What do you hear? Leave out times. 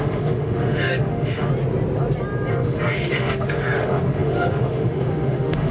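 Steady low drone of a jet airliner's cabin in flight, with engine and air noise unchanging throughout.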